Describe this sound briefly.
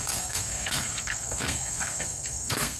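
Steady high chirring of a forest insect chorus, with irregular crackles and snaps of dry leaves and twigs under someone moving about.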